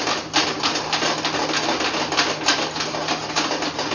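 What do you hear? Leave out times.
Metal spoon rapidly scraping and clattering against a metal frying pan as mushroom rice is stirred and tossed.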